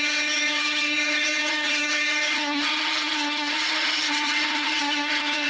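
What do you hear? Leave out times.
Oscillating multi-tool cutting through black plastic soil pipe as the pipe is turned against the blade.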